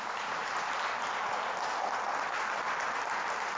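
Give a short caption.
Congregation applauding.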